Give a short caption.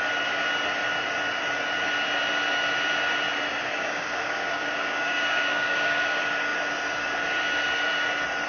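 Handheld dryer running steadily to dry freshly applied stencil chalk on a painted wooden sign: a rush of blown air with a steady high whine, swelling a little as it is moved over the surface.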